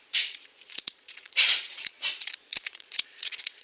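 Small clear plastic packet of craft cabochons being handled. The plastic crinkles in a few short rustles, with many light clicks in between as the pieces inside shift.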